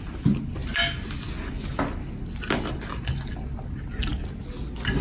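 A person chewing and eating banana fritters with small mouth and plate noises, and a sharp ringing clink of tableware about a second in.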